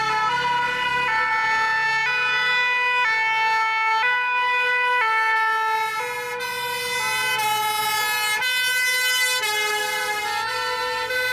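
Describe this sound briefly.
Several French fire-engine two-tone sirens sounding at once, out of step with one another, over the running engines of the passing fire trucks and vans.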